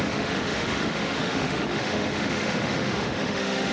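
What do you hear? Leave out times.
A vehicle's engine running at a steady speed, with a steady hum under a constant rush of wind and road noise.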